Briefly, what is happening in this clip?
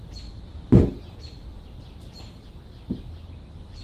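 Scattered light knocks and clicks of objects being handled, some in quick clusters.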